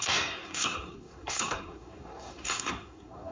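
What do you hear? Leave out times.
A 13 mm wrench tightening the bolts of a loading ramp's mounting foot: a run of short, irregular metallic clicks and clinks.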